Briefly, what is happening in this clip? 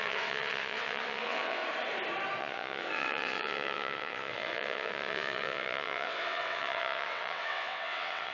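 Indoor wheelchair basketball game sound.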